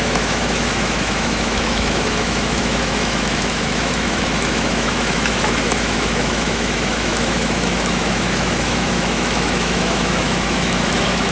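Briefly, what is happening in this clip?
Small boat's outboard motor running steadily at low speed, with wind rumble on the microphone.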